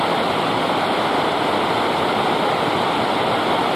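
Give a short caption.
Steady rushing, water-like noise throughout.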